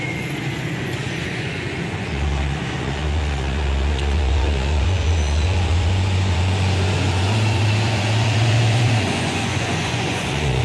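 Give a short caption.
Heavy road traffic with diesel trucks passing.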